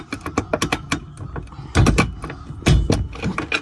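Quick metallic clicks and taps as a bolt is fitted and jiggled through a freshly drilled hole in a steel roll-cage foot plate, with two heavier knocks about two and three seconds in.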